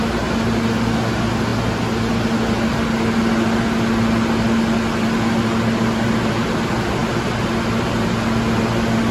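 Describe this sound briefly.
R160 subway train standing at the platform with its air-conditioning and electrical equipment running: a steady hum over a fan-like rushing.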